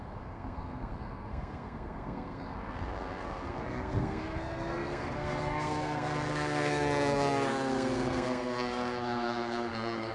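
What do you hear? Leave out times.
Propeller-driven radio-control model aircraft engine running in flight, its pitch bending as the model makes a pass.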